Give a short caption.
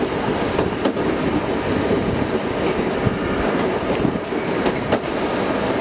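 Diesel locomotive running along the line, heard from the side of the cab: a steady dense rumble of engine and running gear, with wheels clicking irregularly over rail joints.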